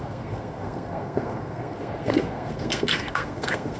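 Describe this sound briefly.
Hand saw cutting lengthwise through an IKEA LACK shelf's thin board skin and cardboard honeycomb core, in several spells of quick rasping strokes.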